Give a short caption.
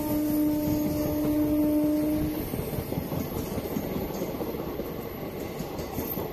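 Indian Railways electric passenger train passing close by.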